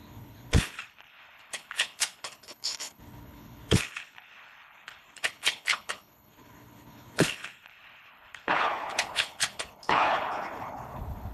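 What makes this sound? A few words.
rifle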